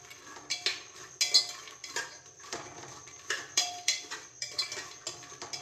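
A spoon scraping and clinking against the inside of a pressure cooker while makhana (fox nuts) are stirred and roasted in ghee, with irregular sharp clinks several times a second.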